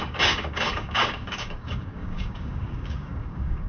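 A hand socket ratchet turns out a 12 mm horn-mounting bolt in a quick run of ratcheting strokes, about three a second. The strokes thin out and grow fainter about halfway through as the bolt comes loose.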